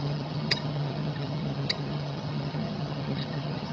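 Two sharp snips of wire cutters trimming soldered component leads flush on a circuit board, about a second apart, over a steady low hum.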